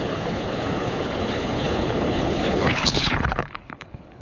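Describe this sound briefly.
Ocean surf breaking and washing over rocks close by, with wind buffeting the microphone.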